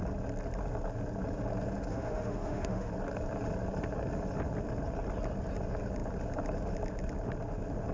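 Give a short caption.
Wind buffeting the microphone over a steady rumble from a bicycle being ridden at speed, with frequent small ticks and rattles.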